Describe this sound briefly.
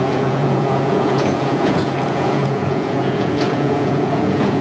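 Vintage electric tramcar running along street track, heard from the driver's cab: a steady motor hum over rolling wheel noise, with scattered clicks from the wheels on the rails.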